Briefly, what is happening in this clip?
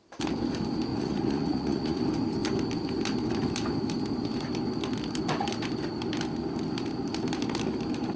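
Wood-fired Bizen kiln burning hard: a steady low roar from the firebox with constant crackling of the wood, the kiln's 'cry' that shows it has reached firing temperature.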